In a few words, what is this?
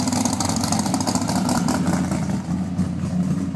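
car engine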